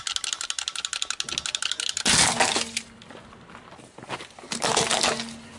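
Objects being crushed under a car tyre on asphalt: rapid crackling for a couple of seconds, then two louder crunching bursts about three seconds apart.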